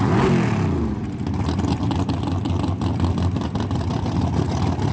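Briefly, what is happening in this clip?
Drag-race engines at the starting line.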